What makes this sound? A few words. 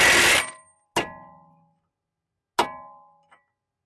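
impact wrench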